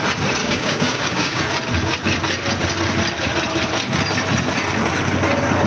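An engine idling with a fast, steady clatter, over a continuous street din.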